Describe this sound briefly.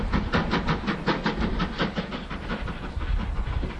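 BR Standard Class 5MT steam locomotive 73096 starting a train.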